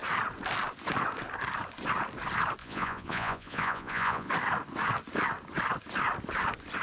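Footsteps crunching on the lake ice, an even walking pace of about two and a half steps a second.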